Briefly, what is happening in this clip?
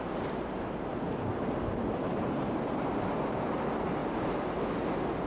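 Sea waves washing and breaking against the rocks of a breakwater, a steady rushing surge, with wind on the microphone.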